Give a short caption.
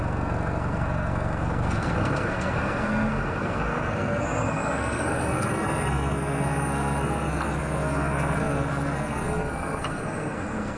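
Detroit Diesel Series 50 diesel engine of a 2002 New Flyer D40LF transit bus, heard close up, running steadily at low revs for much of the time.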